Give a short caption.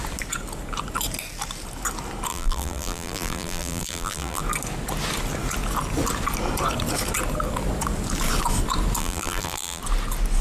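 Bubblegum chewed and cracked close to the microphone, with many sharp snaps throughout. Underneath is the scratch and rustle of fingers and a comb working through oiled hair and scalp.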